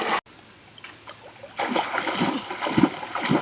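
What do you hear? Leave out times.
Irregular water splashing as a swimmer pushes a wooden dugout canoe through a river.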